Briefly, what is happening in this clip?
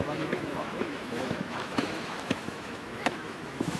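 Indistinct voices of young football players calling across a pitch, with scattered thuds of footballs being kicked and played.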